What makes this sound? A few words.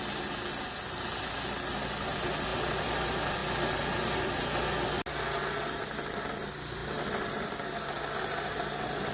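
belt grinder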